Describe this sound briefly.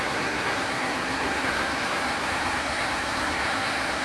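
2000 Yamaha Royal Star Venture LTD's V-four engine idling steadily.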